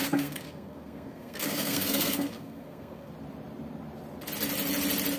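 Industrial straight-stitch sewing machine stitching bias tape onto a skirt edge in three short runs of about a second each, with pauses between as the fabric is guided around the curve.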